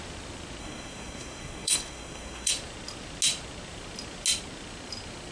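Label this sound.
revolver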